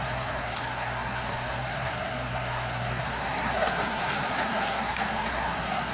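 Forklift engine running steadily, a low hum whose note shifts about halfway through, with a few light clicks.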